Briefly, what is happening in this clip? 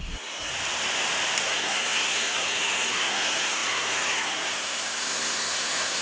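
Steady rush of water from heavy rain and floodwater pouring over a weir.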